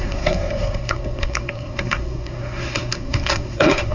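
Typing on a computer keyboard: a run of irregular key clicks, with the loudest click near the end.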